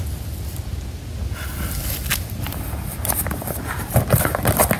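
Plastic sleeve page of a ring binder being turned: faint rustling, then a quick burst of crinkling and clicks about four seconds in.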